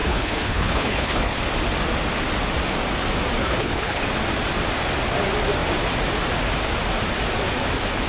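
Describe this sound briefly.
Rushing water of a stream tumbling over small cascades.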